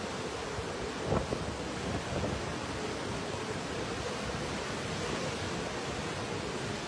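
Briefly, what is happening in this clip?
Typhoon-force wind and heavy rain.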